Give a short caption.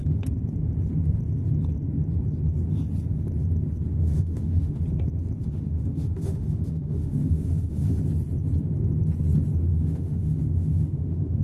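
Car driving on a snow-packed road, heard from inside the cabin: a steady low rumble of engine and tyres, with short faint hisses now and then.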